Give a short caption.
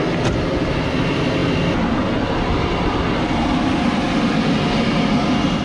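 John Deere 8270R tractor's diesel engine running steadily under load while pulling a Claydon seed drill through the soil.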